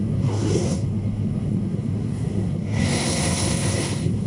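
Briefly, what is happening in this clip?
A woman's deep, forceful breaths timed to a toe-touch stretch.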